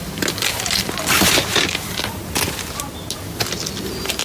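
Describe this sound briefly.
Irregular rustles, crinkles and knocks of bags and camping gear being loaded into a folding fabric camp wagon, with footsteps on asphalt.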